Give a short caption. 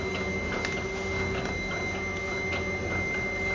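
A narrow-web label printing and die-cutting machine running steadily. Its steady mechanical hum carries a high-pitched whine and light clicking.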